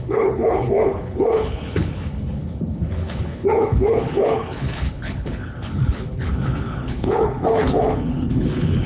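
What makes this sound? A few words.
dog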